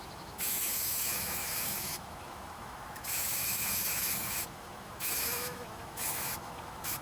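Bee-repellent spray hissing out of its container onto a bare hand in bursts: two long sprays of about a second and a half, then three short ones.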